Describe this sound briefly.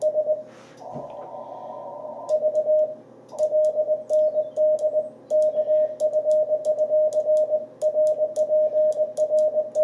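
Ham radio transceiver sounding Morse code (CW): one steady note keyed on and off in rapid dots and dashes, with faint clicks from the Morse key alongside.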